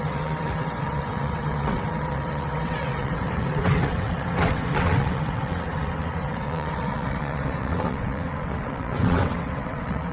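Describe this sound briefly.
Komatsu hydraulic excavator's diesel engine running steadily, under scattered sharp clunks and knocks from the working machine.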